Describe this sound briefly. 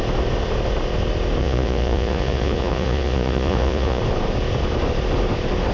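Kawasaki Ninja 250 parallel-twin running through a BEET NASSERT Evolution Type II titanium slip-on muffler while riding, the exhaust note holding fairly steady at a cruising engine speed over a low rumble.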